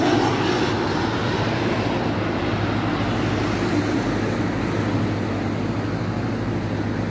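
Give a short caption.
Jet airliner passing low on approach to land.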